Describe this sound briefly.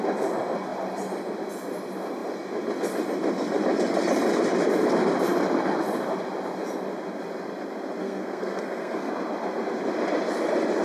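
Freight train cars rolling past: a steady wheel-on-rail rumble with clickety-clack of wheels over the rail joints, swelling and easing several times.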